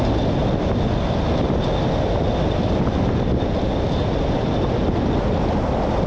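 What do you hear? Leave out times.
Steady road and wind noise from a car being driven, heaviest in the low end, with a faint high whine over it.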